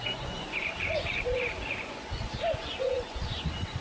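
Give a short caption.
Birds calling.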